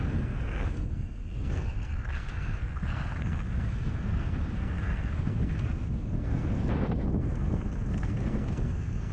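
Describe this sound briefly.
Wind buffeting the microphone of a camera on a mountain bike speeding downhill, a steady heavy rumble, mixed with the tyres rolling over dirt and gravel.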